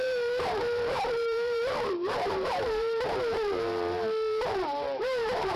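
A dog howling in long, sliding, wavering howls, overlapped by a second howl held on a steadier pitch, a person howling along with it.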